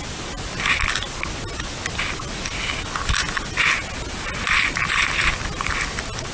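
Irregular crunching scrapes and clicks, with one sharp knock about halfway through, over a steady hiss, picked up underwater as the camera rig shifts on the seabed.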